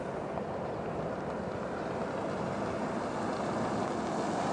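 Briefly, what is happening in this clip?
A long coal train passing at a distance: diesel locomotive engines running and steel wheels rolling on the rails.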